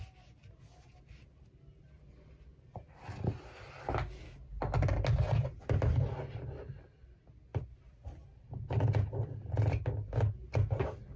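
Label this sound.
scissors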